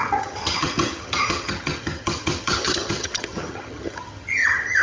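Cocker spaniel puppy giving short high whimpers that fall in pitch, two near the start and two more near the end, with a run of quick light pattering in between, about four taps a second.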